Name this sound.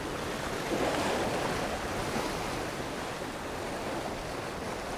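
ocean surf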